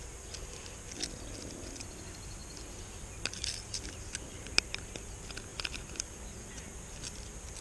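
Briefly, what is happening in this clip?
Scattered small clicks and rattles of a plastic lure's treble hooks being worked free of a bass's mouth by hand.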